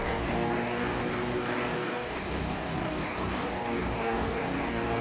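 Small petrol engine driving a corn-straw chaff cutter, running with a steady hum; its pitch dips slightly about two seconds in and again near the end.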